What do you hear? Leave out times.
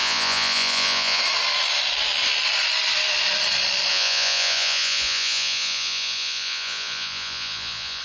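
Märklin Z-scale model train running along its track.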